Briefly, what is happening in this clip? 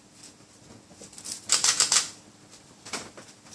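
A baby's hands patting and squishing cake on a plastic high-chair tray: scattered soft taps and crackles.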